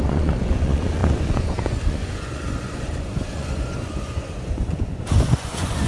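Motorcycle on the move: a steady low rumble of wind buffeting the microphone mixed with the engine running.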